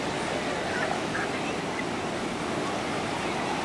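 Ocean surf washing in and breaking: a steady rush of water.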